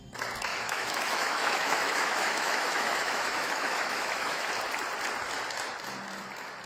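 Audience applauding, starting suddenly about half a second in and slowly dying away toward the end.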